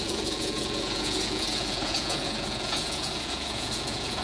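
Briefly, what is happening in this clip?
Small Kato Works mine locomotive hauling open wooden passenger cars slowly past, a steady low running drone with the rattle and clicks of the wheels on the track.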